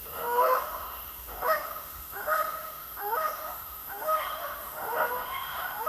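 Geese honking as they fly overhead: about eight faint honks at roughly one a second.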